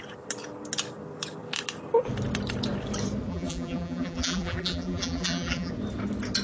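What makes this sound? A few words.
spoon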